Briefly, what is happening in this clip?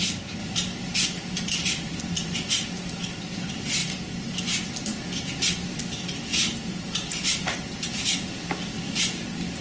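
A toddler eating grapes by hand.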